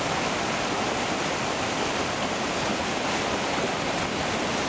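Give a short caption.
Monsoon-swollen river in flood, its fast muddy current rushing past in a loud, steady wash of turbulent water.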